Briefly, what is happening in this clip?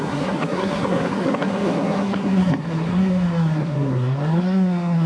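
Lotus Elise engine heard from inside the cabin while driving hard on a race track.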